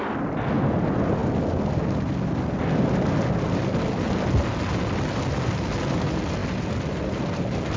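A loud, steady rumbling roar that starts abruptly and holds, its weight low down.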